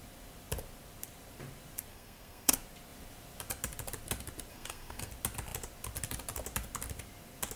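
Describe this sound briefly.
Typing on a computer keyboard: irregular runs of key clicks broken by short pauses, with a couple of louder single keystrokes.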